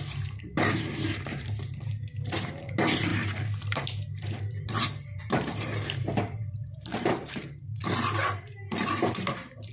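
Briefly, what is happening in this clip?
Steel spoon scraping and clinking against an aluminium kadai as a thick chicken fry is stirred, in quick irregular strokes over a steady low hum.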